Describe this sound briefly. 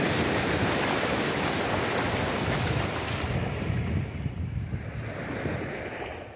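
Sea waves surging and washing in, two long swells with a short lull between them, mixed with some wind on the microphone.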